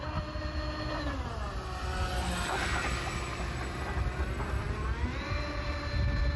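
Whine of the RC boat's twin Roxxy 1960kv brushless outrunner motors driving TFL water jets: it rises in pitch, holds and drops back twice as the throttle is opened and eased. Between the two runs, about two and a half seconds in, a louder hiss of water and spray as the boat passes close.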